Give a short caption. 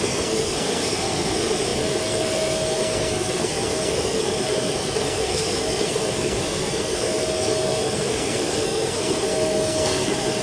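Steady machinery noise from running fans and motors.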